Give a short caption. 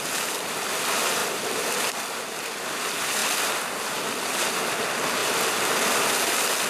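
Artesia Geyser erupting.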